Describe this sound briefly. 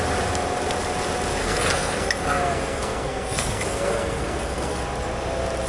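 Compact track loader running a forestry mulcher head into brush: engine noise with a steady high whine from the spinning mulcher drum.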